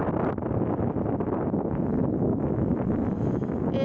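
Wind buffeting the microphone: a loud, unsteady low noise that covers the street sounds.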